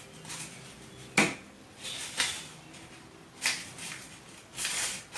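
Paper strips being handled and pressed into a glued paper-chain loop: a few short, crisp paper rustles about a second apart.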